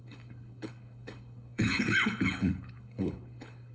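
A man coughing: faint mouth clicks of chewing, then a loud burst of coughing about two seconds in and one shorter cough a second later.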